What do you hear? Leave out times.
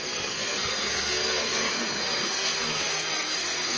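Handheld grinder with a vacuum dust shroud, grinding steadily and without a break on a concrete floor over a high, even whine.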